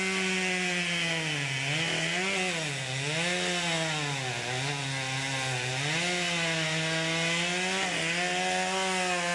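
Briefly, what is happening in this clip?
Chainsaw cutting through a tree trunk. Its engine pitch repeatedly sags as the chain bites into the wood and climbs back as it frees up, many times over.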